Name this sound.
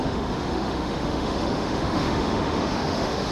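ocean surf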